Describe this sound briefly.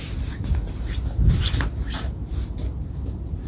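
Soft, irregular scuffs of a toddler's small footsteps on brick pavers, with light rustling over a low steady rumble.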